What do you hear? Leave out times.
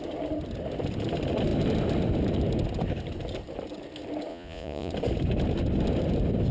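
Mountain bike ridden fast down a dirt singletrack: wind rushing over the camera's microphone and the bike rattling over bumps and roots.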